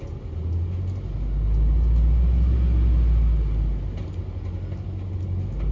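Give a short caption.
Cabin of a moving London double-decker bus.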